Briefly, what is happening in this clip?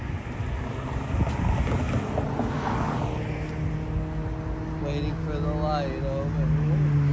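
Car traffic on a city street, with wind on the microphone.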